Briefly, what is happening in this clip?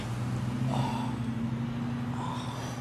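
A person breathing heavily in ragged gasps.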